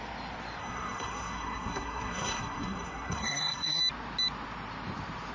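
A metal detector gives three short, high, steady beeps in quick succession about three and a half seconds in, the middle one longest and loudest, signalling metal in a freshly dug hole in turf.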